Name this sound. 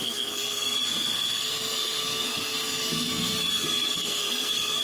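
drain cleaning machine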